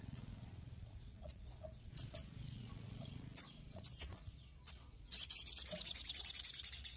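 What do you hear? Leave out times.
Caged sunbird (sogok ontong) singing.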